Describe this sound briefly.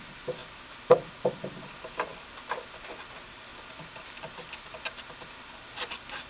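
Raccoon clambering up a wooden deck post and onto the railing, its claws scratching and tapping on the wood. Faint, scattered clicks over near silence.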